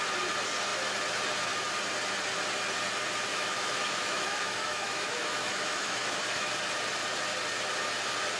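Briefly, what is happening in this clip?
Steady rushing noise of pumps and churning water in a crab-processing plant's tanks.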